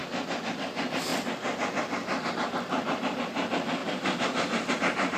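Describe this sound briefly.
Hunslet Austerity 0-6-0 saddle-tank steam locomotive working hard up a gradient, its exhaust beating in a steady rhythm and growing louder as it approaches.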